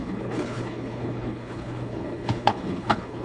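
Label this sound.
kitchen appliance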